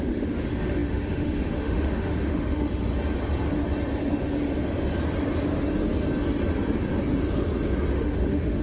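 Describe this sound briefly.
Freight cars of a mixed freight train rolling past at steady speed: a loud, steady rumble of steel wheels on rail with a rhythmic clickety-clack over the rail joints.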